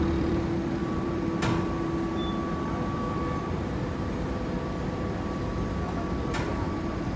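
Steady hum of a running hydraulic horizontal hay baler, its motor and pump holding a couple of steady tones, with two sharp clacks, one about one and a half seconds in and one near the end.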